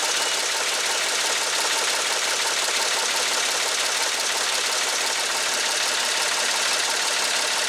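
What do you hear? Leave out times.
John Deere 5400's three-cylinder diesel engine turned over on the starter after its fuel system was bled of air.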